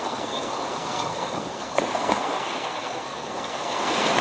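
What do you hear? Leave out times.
Sea waves breaking and washing up a pebble beach.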